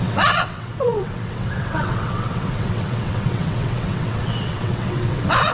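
A parrot squawking twice, short harsh calls about five seconds apart, with a few softer short calls in between.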